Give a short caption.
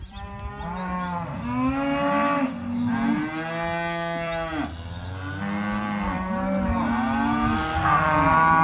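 Shorthorn weaner calves bawling, many overlapping moos one after another.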